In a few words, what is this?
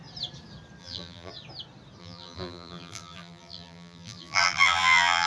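rooster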